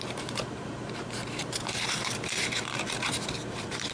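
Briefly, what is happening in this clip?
A sheet of origami paper being folded and creased by hand.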